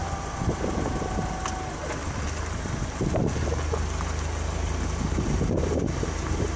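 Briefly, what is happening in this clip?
Forklift engine running while it lifts a truck frame by a chain.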